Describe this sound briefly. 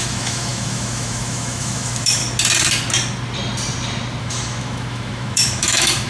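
Torque wrench ratcheting on the barrel vise's clamp bolt.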